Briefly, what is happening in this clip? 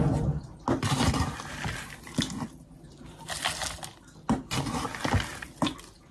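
Potting compost being scooped and tipped into a terracotta pot: irregular rustling pours and scrapes, with a few sharp knocks of the scoop.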